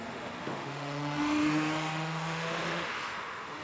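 A car engine running at a steady speed as the car goes past, swelling to its loudest about one and a half seconds in and then fading, with tyre and road hiss.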